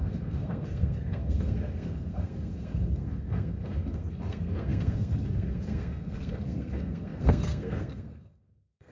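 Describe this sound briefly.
Railroad train running close by.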